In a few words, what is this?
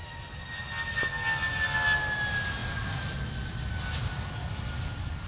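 jet airliner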